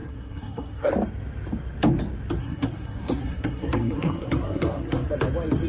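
Hammer blows on a wooden hatch cover on a fishing boat's deck: sharp, irregular strikes, about a dozen, over a steady low hum.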